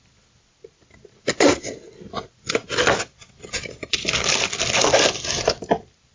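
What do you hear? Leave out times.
Cardboard box and its packing being opened and rummaged through: irregular tearing, scraping and crinkling.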